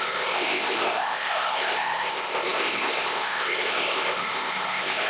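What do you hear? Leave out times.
Corded electric angle grinder driving a homemade grass-trimmer head, running with a high whine and a hiss of cutting.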